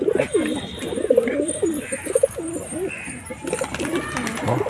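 A flock of domestic pigeons cooing, many calls overlapping continuously, with scattered light clicks among them.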